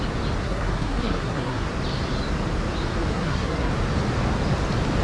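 Steady outdoor background noise, a low rumble under a soft hiss, with a few faint high chirps.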